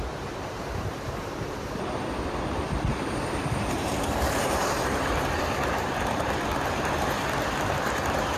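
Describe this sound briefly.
HO-scale model train, a WAP-7 electric locomotive with blue ICF coaches, running along the layout track with a steady rolling rumble.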